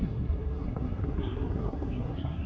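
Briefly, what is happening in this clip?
Domestic cat purring loudly and steadily while being stroked.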